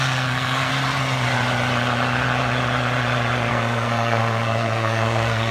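Toyota Hilux 3.0 turbo-diesel engine running hard at steady revs, its tyres spinning and churning through snow. The engine note holds one even pitch throughout.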